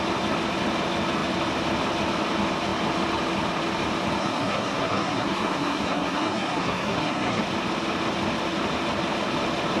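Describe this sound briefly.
Triple roller mill running steadily, grinding pigment into boiled linseed oil: a continuous machine hum with one steady tone.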